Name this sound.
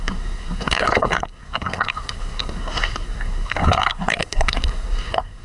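water splashing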